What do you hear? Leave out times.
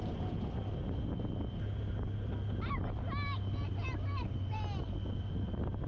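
Honda Talon side-by-side's parallel-twin engine running steadily under way, with tyre and wind noise, heard from on board.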